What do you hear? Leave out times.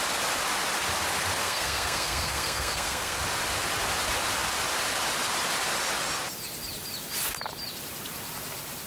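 Outdoor ambience.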